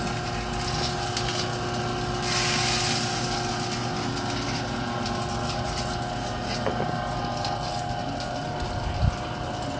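Rotisserie smoker running with its racks turning: a steady mechanical hum under a hiss, with a louder burst of hiss about two and a half seconds in and a single knock near the end.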